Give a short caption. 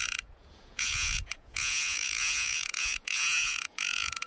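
Fly reel's click-and-pawl drag buzzing as line is pulled fast off the spool, in several long runs broken by short pauses: a hooked Atlantic salmon running.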